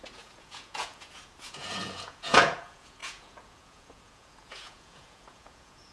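Scattered light clicks and knocks with a short rustle, and one louder knock a little under two and a half seconds in.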